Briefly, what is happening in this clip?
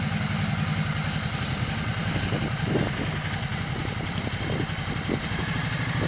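Ducati Multistrada motorcycle engine running steadily at low revs while riding off slowly, heard from the bike's own camera.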